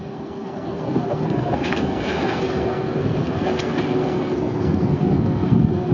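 Pool water splashing and churning as a boxer puppy goes into a swimming pool and paddles, growing louder about half a second in. Wind noise on the microphone, with a steady hum underneath.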